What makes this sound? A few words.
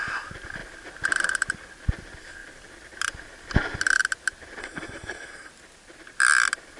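fishing reel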